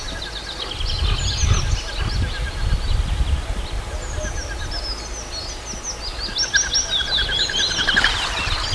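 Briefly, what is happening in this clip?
Several small songbirds singing in the background, with repeated high chirps and fast trills, over a low wind rumble on the microphone.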